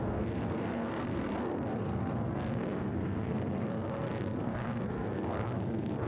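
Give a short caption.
F-35A's Pratt & Whitney F135 afterburning turbofan at full power in afterburner: a loud, steady jet roar as the fighter climbs away overhead.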